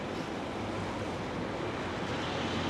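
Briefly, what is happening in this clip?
City street ambience: a steady wash of distant traffic and wind noise.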